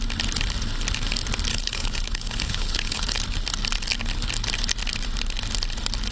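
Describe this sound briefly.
Steady rush of wind and tyre spray from a car driving on a wet road, picked up from outside on the car's trunk, with a low rumble underneath. Raindrops and spray crackle rapidly against the camera.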